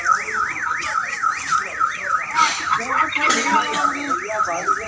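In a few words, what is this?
chirping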